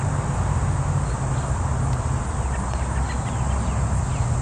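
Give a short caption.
Steady high-pitched drone of a summer insect chorus.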